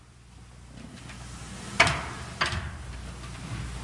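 Two sharp knocks about half a second apart, the first the louder, echoing in a large hall over a low rumble that builds in the first two seconds.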